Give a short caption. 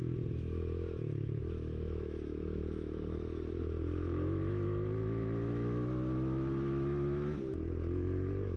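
125cc dirt bike engine being ridden, its pitch rising and falling again and again with the throttle and gear changes.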